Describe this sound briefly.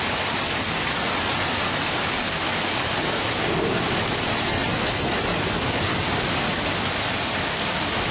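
Rain falling steadily.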